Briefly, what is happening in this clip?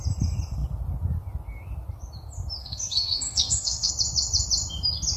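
Fledgling blue tits calling: bursts of high, fast trilled notes, typical of young birds begging to be fed.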